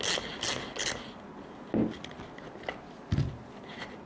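Gritty scraping and crunching from a hand tool working at the hub of a sand-filled RC truck paddle wheel. There is a sharp click about two seconds in and a short low knock a little later.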